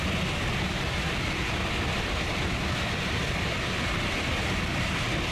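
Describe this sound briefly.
Steady running noise of a moving passenger train heard from inside the coach: a continuous rumble of wheels on rail.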